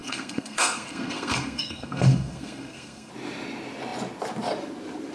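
Scattered clicks and knocks of a plastic solar charge controller case and its metal heat sink being handled and set down, with a screwdriver in hand. The sharpest click comes a little over half a second in, and a duller thump near the middle.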